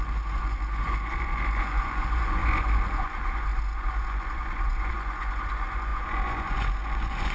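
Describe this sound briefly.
Great Lakes 2T-1A-2 biplane's four-cylinder Lycoming engine and propeller running steadily at low taxi power, loud and close, with air from the propeller rushing over the tail-mounted microphone.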